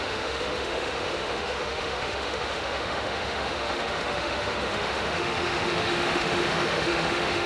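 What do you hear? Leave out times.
Scania R truck's diesel engine idling steadily.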